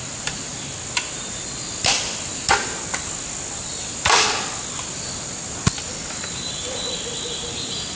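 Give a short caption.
Hand-tool strikes on wood.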